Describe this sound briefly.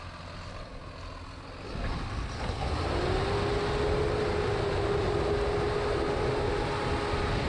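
John Deere tractor pulling a subsoiler through stubble, its engine running steadily under load.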